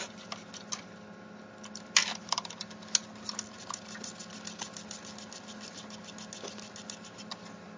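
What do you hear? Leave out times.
Socket wrench with a 10 mm socket on an extension loosening the bolts of an engine's manifold tuning valve: scattered small metallic clicks and ticks.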